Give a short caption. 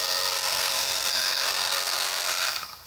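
Small toy-car electric motor running on two batteries and spinning a propeller cut from a plastic bottle.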